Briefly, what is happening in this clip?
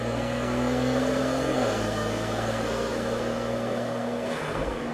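BMW M240i's B58 turbocharged 3.0-litre inline-six, tuned to Stage 2 with an aftermarket intake, resonator delete and catted downpipe, heard through its intake and exhaust while driving under light throttle.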